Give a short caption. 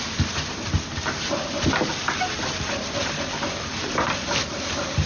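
Dough being handled and shaped by plastic-gloved hands on a wooden worktable: rustling and crinkling of the gloves, with scattered clicks and a few soft knocks on the table.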